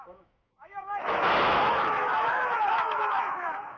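Horse-race starting gate opening with a sudden loud crash about a second in as the horses break. A loud rush of noise with a man shouting through it lasts about two and a half seconds, then fades.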